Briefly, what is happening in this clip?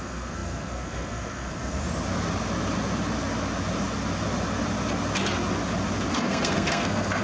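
Large hydraulic crawler excavators running with steady diesel engine noise, broken by metallic clanks and squeals.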